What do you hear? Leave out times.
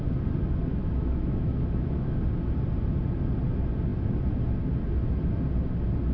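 Steady flight-deck noise of a Boeing 787-9 in flight on approach: an even rush of airflow with a low rumble and faint steady tones underneath.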